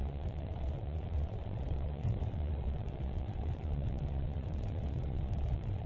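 A steady low rumbling noise with no distinct events.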